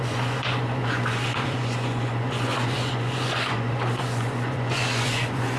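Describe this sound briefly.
A sheet of 80 g/m² A4 paper being folded and creased by hand: soft rustling with a few crisp crackles as the folds are pressed.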